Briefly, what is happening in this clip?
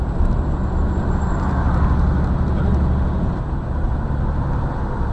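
Steady low rumble of a truck's engine and road noise, heard inside the cab while it drives at highway speed.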